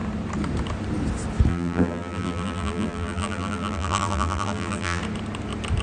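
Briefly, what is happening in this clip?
Typing on an Azio MK Mac wired backlit mechanical keyboard.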